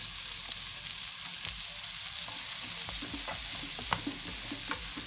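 Diced carrot, garlic, shallots and red chilies sizzling in hot oil in a wok, stirred with a spatula. From about halfway the spatula scrapes and taps against the pan, with one sharper tap about four seconds in.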